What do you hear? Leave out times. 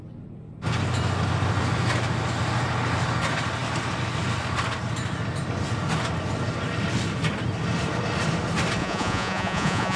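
Fendt 942 Vario tractor running under load, pulling a Krone BIG Pack 1290 large square baler that clatters and knocks as it packs hay.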